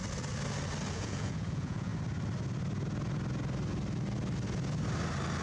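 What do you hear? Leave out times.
Heavy diesel engine of a self-loader transport truck running steadily.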